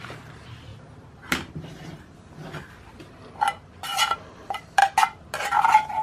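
Metal utensil clinking and scraping against a frying pan as capers and their juice are spooned from it onto a plate: one sharp clink about one and a half seconds in, then a quick run of ringing clinks and scrapes in the last few seconds.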